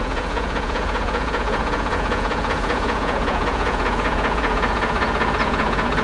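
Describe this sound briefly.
Ruston & Hornsby 0-6-0 diesel-hydraulic shunter running under power as it hauls a rake of coaches past.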